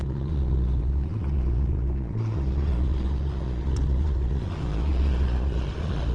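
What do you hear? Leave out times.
Steady low drone of a passing fishing boat's engine.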